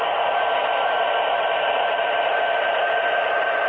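Several MTH model SD70 diesel locomotives running together under a heavy load: a steady rushing whir with a constant high-pitched whine running through it.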